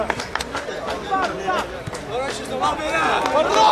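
Several voices shouting and calling over one another, with a few sharp knocks among them; one voice gets louder near the end.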